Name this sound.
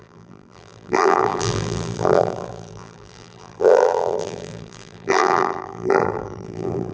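dog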